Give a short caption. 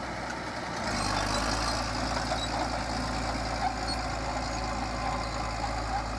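Vintage crawler bulldozer's diesel engine running steadily as the machine pushes soil with its blade.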